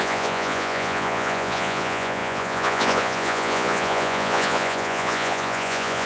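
Surf washing over sand: a steady hiss of moving water, dotted with many small splashes.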